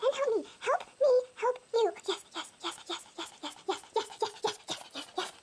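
A woman's frightened whimpering and panting, sped up to a chipmunk-like pitch. It comes as rapid short squeaks, about four to five a second from about one and a half seconds in.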